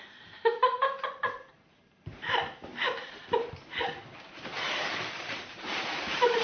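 A woman laughing in short repeated bursts, then a longer breathy, hissing stretch of laughter near the end.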